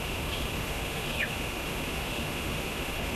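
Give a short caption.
Forest ambience through a nest-camera microphone.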